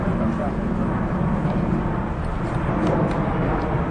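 Steady low outdoor rumble, with a few faint light clicks in the second half, typical of sparring sticks tapping.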